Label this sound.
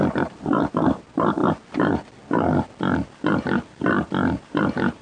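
pig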